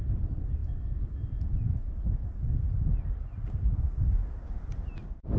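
Wind buffeting the action camera's microphone: a low, gusting rumble. It cuts off suddenly near the end.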